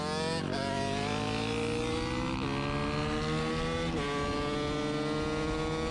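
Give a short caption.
Small motorcycle engine under way: its pitch climbs steadily and drops sharply several times, as if shifting up through the gears.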